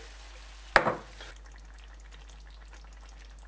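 Vegetables frying in a pan with a low, steady sizzle. A few clatters of a utensil against the pan come at the start, and one sharp knock about half a second in.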